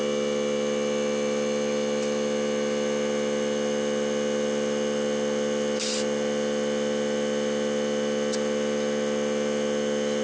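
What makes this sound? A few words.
air compressor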